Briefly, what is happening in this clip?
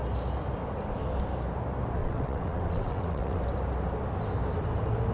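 Outdoor woodland ambience: a steady low rumble of distant engine noise, with faint, scattered bird chirps.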